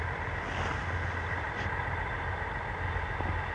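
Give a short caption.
Distant diesel passenger train running slowly as it slows for signals, heard across open fields as a steady low engine hum with a faint even rush over it.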